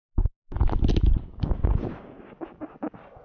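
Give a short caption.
A person farting through a bout of diarrhoea.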